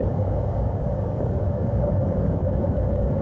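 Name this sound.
ambient rumble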